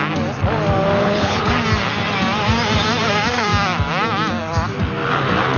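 Two-stroke KTM motocross bike revving up and down repeatedly as it is ridden around a dirt track, its engine pitch rising and falling with each throttle change.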